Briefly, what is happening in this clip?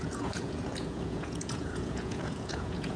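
Crunching and chewing of crispy fried chicken.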